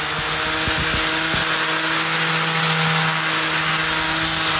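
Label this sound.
angle grinder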